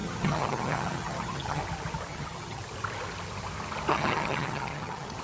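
Small boat on a canal: a faint low steady rumble with scattered light knocks and clicks, a few of them close together about three and a half seconds in.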